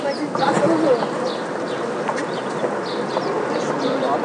tondatei.de: lindau, hafen, abfahrt fähre
schiff, schiffshorn, leute